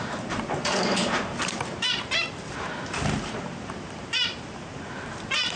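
Zebra finches calling: short chirps repeated in small clusters a few times over several seconds.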